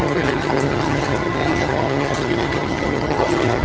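Indistinct chatter of people at a busy fish market over a steady low rumble of outdoor background noise.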